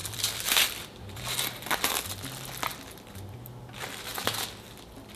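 Aluminium foil crinkling in several irregular bursts as it is unwrapped from a metal cake ring mould.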